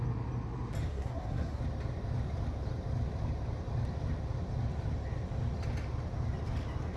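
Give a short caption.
Pakistan Railways GEU40 diesel-electric locomotive's engine running close by.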